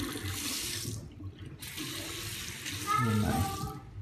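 Water running from a chrome bathroom faucet into a sink. It stops about a second in, starts again about half a second later, and stops near the end.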